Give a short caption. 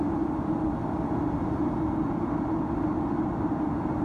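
Steady in-flight cabin noise of a Boeing 767-300ER heard from a window seat beside the wing: the drone of the jet engines and airflow, a constant low hum with a fainter higher tone.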